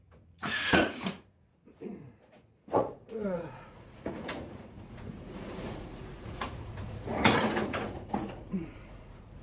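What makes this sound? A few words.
nail gun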